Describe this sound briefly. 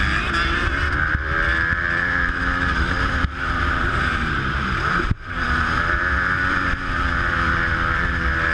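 Motocross dirt bike engine revving up and down as the rider accelerates and shifts through the gears, heard from a helmet-mounted camera with steady wind rush.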